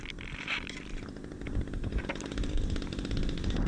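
Wind buffeting the microphone of a keychain camera mounted on a hand-held glider, with a faint fast ticking. The rumble swells near the end as the glider is swung into its discus-launch spin.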